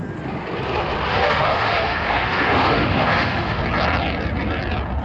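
A jet plane flying low past. Its engine noise is a wide rushing sound that swells about half a second in, peaks around three seconds, and fades near the end.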